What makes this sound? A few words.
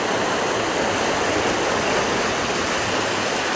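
river rapids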